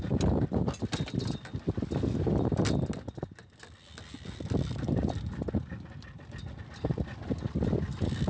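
Wind buffeting the microphone and the rumble of a small boat riding a choppy sea, coming in gusts with scattered clattering knocks; it drops away briefly about three and a half seconds in.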